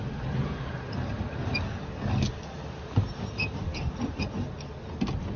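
Foil-faced butyl sound-damping sheet being pressed and rolled down onto a car's bare steel roof panel, giving irregular clicks and taps over a low rumble of handling noise.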